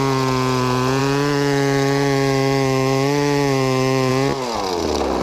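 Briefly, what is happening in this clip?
A two-stroke gas chainsaw runs at full throttle, bucking logs in long cuts. Its pitch sags a little under load.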